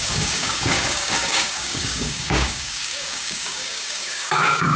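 Beef sizzling as it fries in a pan, with a few sharp knocks of cookware. About four seconds in, a stainless steel pot lid clatters as it is lifted off a pot of boiling vegetables.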